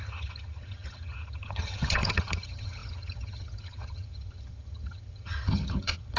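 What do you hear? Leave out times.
Underwater gurgling and sloshing, with sharp knocks and clicks, as a speared yellowfin tuna is fought on the line.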